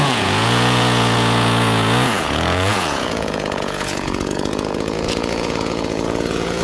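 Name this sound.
chainsaw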